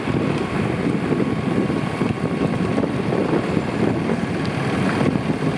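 Steady rushing of wind on the microphone with water noise from a boat moving along a river.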